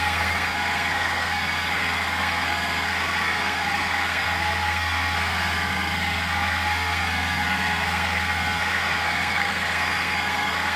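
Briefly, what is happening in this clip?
Mini milling machine running.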